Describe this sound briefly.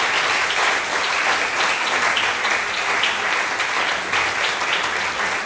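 Audience applauding steadily.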